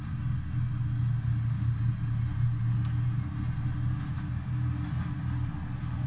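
Steady low rumble of a freight train's cars rolling along the track, with a few faint clicks.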